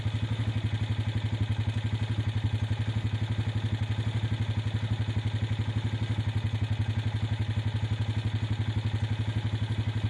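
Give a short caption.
After a moment of near silence, a motor vehicle's engine cuts in abruptly and idles loud and steady, with no change in speed.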